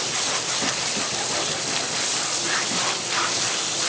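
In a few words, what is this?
water spray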